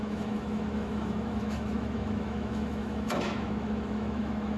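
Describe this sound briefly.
MIG welder tack-welding a sheet-steel patch panel into a car floor pan.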